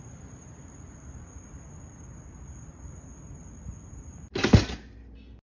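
Steady night-time background hiss with a thin high steady tone, broken about four and a half seconds in by a single loud, sudden thump or bang that dies away within a second, after which the sound cuts to dead silence.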